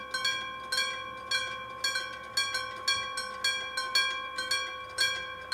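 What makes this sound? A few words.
crossing bell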